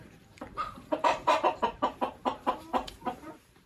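A domestic hen clucking in a quick run of short calls that fades toward the end.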